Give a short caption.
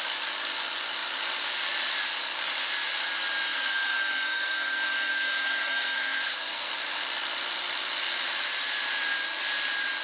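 Drill press spinning a polishing wheel against the steel head of a masonry hammer to a mirror finish. A steady motor whine whose pitch sags briefly as the metal is pressed harder into the wheel, over a rubbing hiss.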